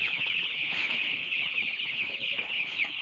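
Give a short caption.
A flock of young broiler chicks peeping nonstop, many high overlapping peeps at once, with the faint brushing of a stick broom sweeping the litter underneath.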